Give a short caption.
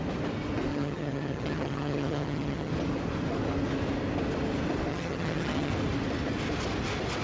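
Double-stack intermodal container train rolling past, its wheels clicking steadily over the rail joints.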